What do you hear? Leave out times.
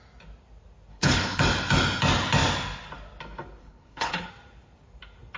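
Hammer blows on a flat bar set against the metal dust cap of an Alfa Romeo Giulietta's rear wheel hub, knocking the cap out. The sharp metallic strikes come in groups.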